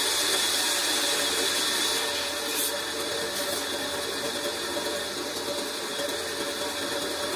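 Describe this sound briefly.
Large band saw running steadily, a constant machine hum under a bright high hiss.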